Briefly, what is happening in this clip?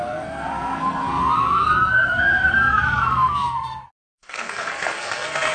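Several fire-engine sirens wailing at once, each rising and falling and overlapping the others, over a low rumble of engines.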